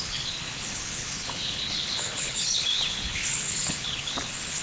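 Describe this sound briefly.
Many birds chirping and singing in short, quick calls and trills, scattered throughout over a steady faint outdoor hiss.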